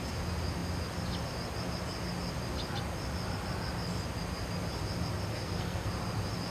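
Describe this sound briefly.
Insects chirping in a steady, rapidly pulsing high trill over a constant low background rumble of outdoor ambience.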